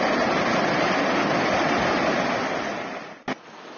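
A river running over rocks in a steady rushing hiss. About three seconds in it fades, a sharp click sounds, and it goes on more quietly after that.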